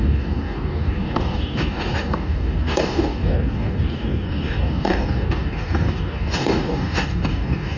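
Tennis ball struck by a racket twice, two sharp pops about three and a half seconds apart, with fainter knocks in between over a low steady hum.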